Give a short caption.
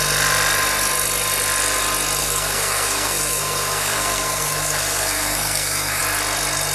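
Refrigeration vacuum pump running steadily with an even hum and hiss, pulling a vacuum on a freezer's refrigeration circuit after a leak repair.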